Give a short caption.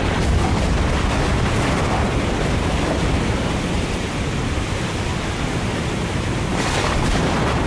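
Thunderstorm.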